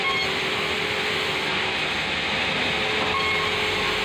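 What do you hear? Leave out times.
Sawmill saw running steadily with a constant hum while rough timber boards are fed through and ripped, with a few short knocks of wood against the machine.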